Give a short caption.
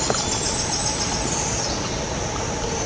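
Steady outdoor background noise with faint, high, distant animal calls.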